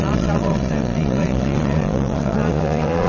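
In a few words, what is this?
fire pump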